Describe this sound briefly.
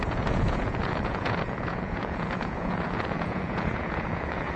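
Steady drive and road noise of a city bus heard from inside the cabin, with a low hum and light rattles.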